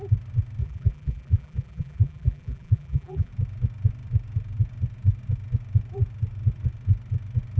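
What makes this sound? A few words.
thumping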